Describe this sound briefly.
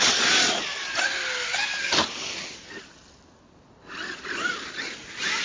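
Traxxas X-Maxx electric RC monster truck running over snow and dirt: its motor and drivetrain whine glides up and down with the throttle, over the gritty noise of the tyres.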